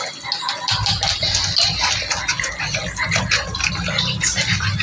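Wooden spatula stirring and scraping a thick, bubbling cornflour and pomegranate mixture in a kadai, with many irregular small ticks and pops. A steady low rumble starts about a second in.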